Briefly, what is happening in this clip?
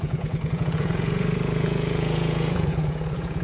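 Small motorcycle engine running steadily while riding.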